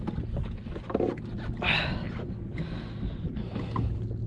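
Small fishing boat's outboard motor idling with a steady low hum, under wind on the microphone, with a short rushing noise about two seconds in.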